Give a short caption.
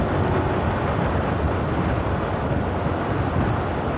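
Steady wind rush over the microphone and road noise from a motor scooter riding in traffic.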